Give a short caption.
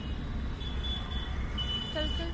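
Car cabin rumble of the engine and road, with several short high-pitched horn toots from the surrounding traffic.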